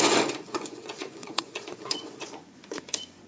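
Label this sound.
sewing machine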